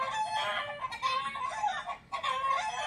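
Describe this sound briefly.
Country chickens calling almost without pause, loud and overlapping clucks with roosters crowing among them.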